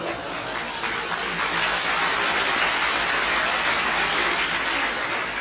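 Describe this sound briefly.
A large audience laughing together.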